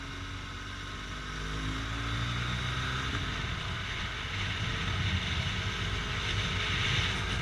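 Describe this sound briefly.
Motorcycle engine under way at low speed, its revs rising and falling again and again, heard from a helmet camera.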